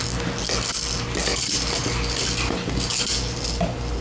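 Hard plastic toys being handled: stacking rings and a plastic bin clicking and knocking together in a string of light, irregular taps.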